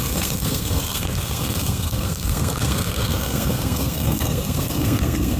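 Open campfire of dry branches and brushwood burning, with scattered sharp crackles and pops over a steady low rush.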